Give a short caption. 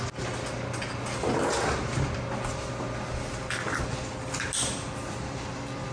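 Kitchen handling noises.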